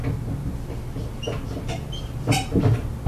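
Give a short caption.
Dry-erase marker squeaking and scratching on a whiteboard in short, irregular strokes as words are written.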